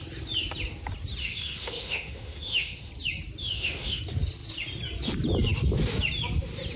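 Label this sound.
chicken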